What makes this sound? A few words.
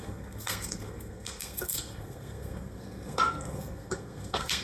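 bean shelling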